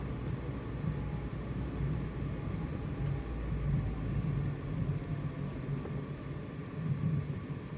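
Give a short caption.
Vehicle engine and road noise from riding in moving city traffic, a steady low drone.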